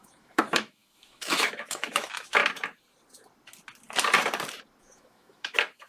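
Hands working on a 486 PC's memory modules: short bursts of scraping and crackling handling noise, four in all, with quiet gaps between them.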